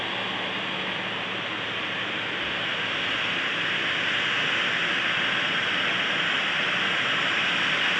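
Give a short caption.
Air Dolomiti Embraer 195 regional jet's turbofan engines at taxi power, a steady jet hiss.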